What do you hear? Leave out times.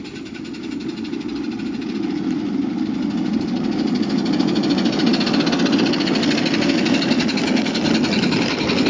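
16mm-scale live-steam Roundhouse Billy locomotive running with its train, a rapid exhaust beat and wheels on the rails growing steadily louder as it approaches.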